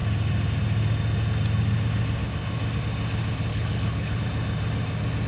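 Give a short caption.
Diesel locomotives leading a loaded coal train, a Union Pacific GE ES44AH ahead of BNSF EMD SD70ACe and SD70MAC units, running with a steady low engine drone as they approach slowly. The drone grows slightly louder as they come closer.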